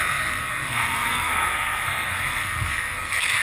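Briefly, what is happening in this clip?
Ice hockey rink sound: skate blades scraping and swishing on the ice over a steady low rumble.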